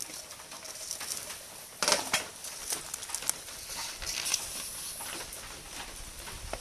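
Lid lifted off a large pot of soup boiling over a wood fire, with a clank about one and a half seconds in, then a ladle stirring the bubbling soup. Bird calls in the background.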